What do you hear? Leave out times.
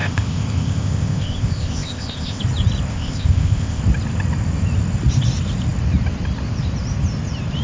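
Outdoor ambience.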